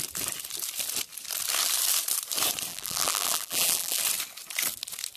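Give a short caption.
Crunchy slime full of small beads being squeezed and pressed between fingers: dense crackling and popping as the beads are crushed.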